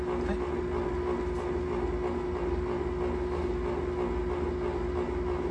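A steady hum with a constant low tone over a low rumble, unchanging throughout.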